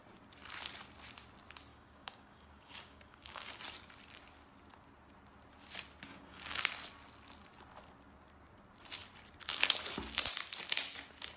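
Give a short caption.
Sequin-filled clear slime squeezed and kneaded by hand, giving irregular crinkly, crackling squishes.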